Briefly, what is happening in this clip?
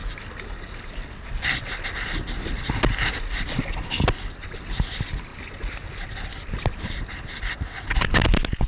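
Shallow water splashing and sloshing as a hooked striped bass is brought to the surface and landed by a wading angler, with sharp knocks and rustles of handling.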